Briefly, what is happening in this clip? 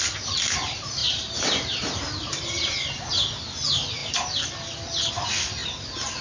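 Chickens peeping.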